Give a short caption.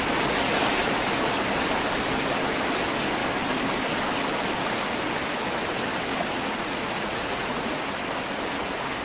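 Small woodland waterfall and stream cascading over mossy rock ledges into a shallow pool.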